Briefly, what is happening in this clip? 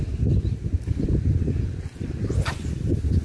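Wind buffeting the microphone in gusts, a rumble that swells and eases.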